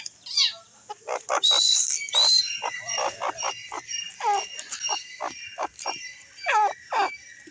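Francolin (teetar) calling: a run of short sharp notes with several falling calls between them, the loudest notes about two seconds in.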